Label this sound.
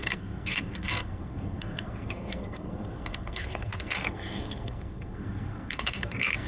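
crossbow loading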